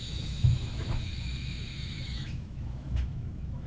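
Box mod vape with a SMOK Cloud Beast King sub-ohm tank firing through a long draw: a steady high hiss of the coil and the air pulled through the tank, which stops about two and a half seconds in. A single thump about half a second in.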